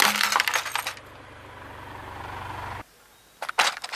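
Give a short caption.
A car tyre crushing a plastic-framed quartz wall clock.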